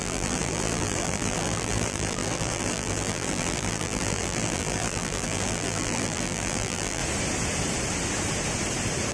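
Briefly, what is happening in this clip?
Steady rush of a waterfall, an even wash of falling water with no other sound.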